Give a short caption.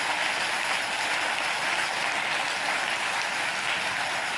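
A large audience applauding steadily without a break, a sustained ovation of appreciation.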